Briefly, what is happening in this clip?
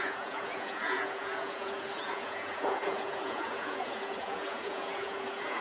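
Many birds calling together in a dense chorus of short, high, falling chirps, with a few louder, harsher calls now and then and a steady low hum underneath.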